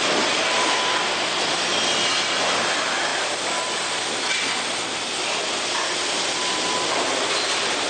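Steady din of automated production-line machinery in a CRT television factory: a dense mechanical rumble and clatter, with a faint thin tone coming and going.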